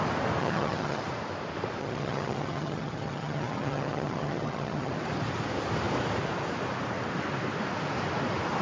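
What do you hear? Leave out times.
Sea waves washing over rocks.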